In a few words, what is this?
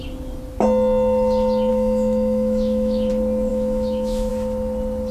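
bell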